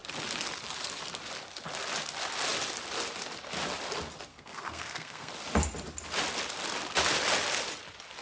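Crinkling and rustling as a new tool bag is unwrapped and opened, with a knock about five and a half seconds in.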